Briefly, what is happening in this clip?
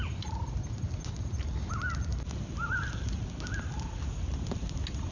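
Wood campfire crackling with sharp pops scattered throughout.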